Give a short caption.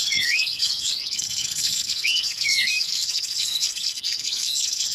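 Bird-lure recording of a noisy flock of many kinds of small wild birds chirping and twittering together in a dense, unbroken chorus.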